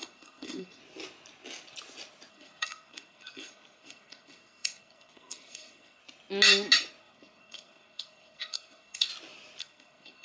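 Spoon and fork clicking and scraping against a ceramic plate, mixed with close-up eating and chewing sounds. A short, louder vocal sound comes about six and a half seconds in.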